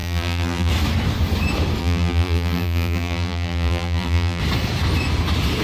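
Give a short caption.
Freight train of tank cars and covered hopper cars rolling past on the near track: a steady rumble of steel wheels on rails.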